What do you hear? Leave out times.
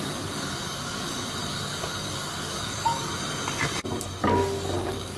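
Chef's knife dicing carrot on a cutting board.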